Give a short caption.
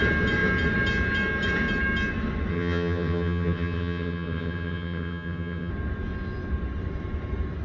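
A freight train rumbles through a downtown street-level railroad crossing.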